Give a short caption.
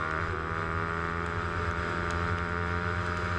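Motorcycle engine running under way, its pitch rising and falling several times as it accelerates and shifts gear, with wind rush.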